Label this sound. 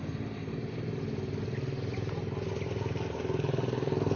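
rooster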